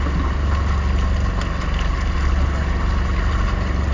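Fishing boat's engine running steadily: a loud, even low drone under a noisy haze.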